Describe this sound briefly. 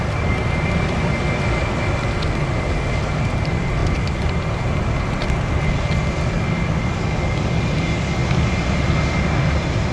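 Jet engines of a Boeing 787-9 airliner, Rolls-Royce Trent 1000s, running at approach power on final approach: a steady rumble.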